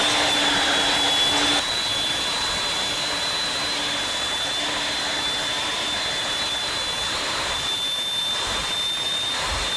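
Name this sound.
belt sander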